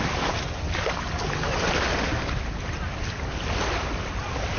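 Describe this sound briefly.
Small Lake Michigan waves lapping and washing onto a sandy shore.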